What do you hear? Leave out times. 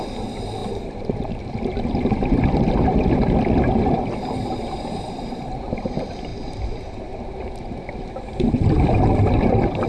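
A scuba diver breathing through a regulator underwater.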